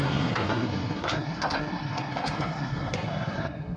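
Tow truck engine idling steadily, with a few sharp metallic clicks and clanks from the flatbed as the vehicle on it is being secured.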